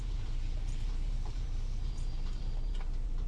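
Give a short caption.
Electric pressure cooker venting steam.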